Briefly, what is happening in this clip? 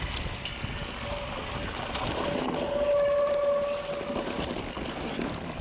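Electric mountain bike ridden down a dirt singletrack: rumbling wind and trail noise on the mic, with the drive motor's steady whine rising in and out several times as the pedal assist engages.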